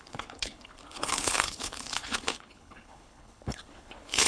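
Crunching bites into the crispy crackling skin of roasted pork belly (liempo), with chewing between them. The crunches come in irregular clusters, the loudest near the end.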